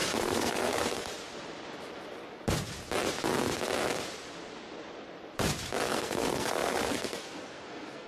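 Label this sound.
firework shell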